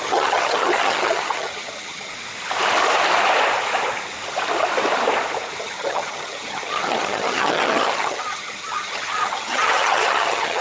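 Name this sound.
sea waves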